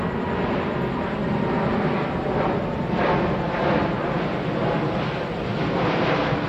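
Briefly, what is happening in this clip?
Steady rushing noise of an aircraft flying over.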